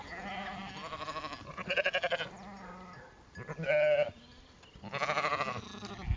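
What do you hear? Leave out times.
Ewes and lambs bleating, a string of about six wavering calls, some deeper and some higher-pitched.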